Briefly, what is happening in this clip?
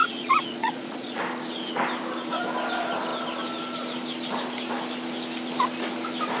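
Chickens clucking.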